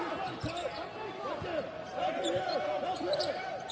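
A basketball being dribbled on a hardwood court during live play, with repeated short sneaker squeaks from players moving.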